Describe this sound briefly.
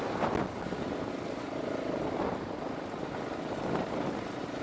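A vehicle's engine running steadily as it is driven along a rough dirt track, mixed with the continuous rumble of tyres over dirt and stones.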